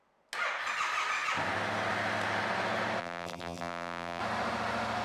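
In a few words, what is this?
motorcycle engine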